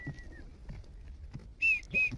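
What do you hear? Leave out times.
High whistled notes: two long, nearly steady whistles.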